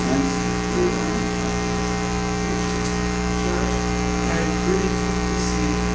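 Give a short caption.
Steady low electrical mains hum made of many even tones, from the church's sound or recording system.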